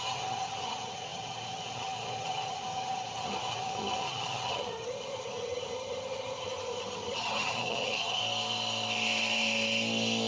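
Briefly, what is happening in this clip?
Electric drill running under load in long stretches, drilling.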